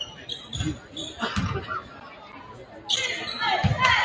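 Basketball bouncing on a hardwood gym floor: a few separate thumps as a player dribbles up the court. Voices from the gym rise near the end.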